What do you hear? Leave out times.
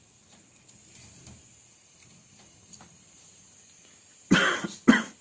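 A man coughing.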